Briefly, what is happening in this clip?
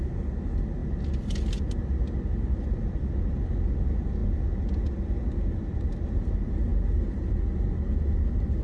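Car cabin road noise while driving slowly.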